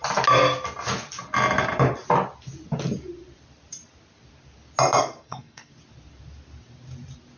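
Glass pieces clattering and clinking against each other and the countertop as a glass plate and a glass candle holder are handled and set together, for about three seconds. One more sharp clink comes a little after four and a half seconds in.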